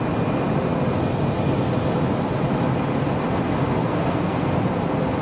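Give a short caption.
Floatplane engine and propeller heard from inside the cabin.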